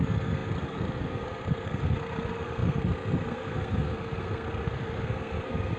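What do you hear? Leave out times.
A motor hums steadily at one pitch while wind buffets the microphone in irregular gusts.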